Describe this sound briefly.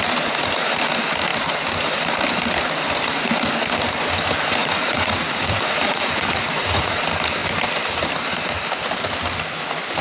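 HO scale model trains rolling on KATO Unitrack sectional track over a plastic viaduct: a fast, dense clatter of wheels clicking over the rails and joints.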